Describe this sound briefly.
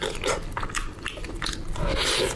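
Close-miked biting and chewing of braised pork trotter: a continuous run of wet mouth clicks and chewing bursts as skin and meat are bitten off and chewed.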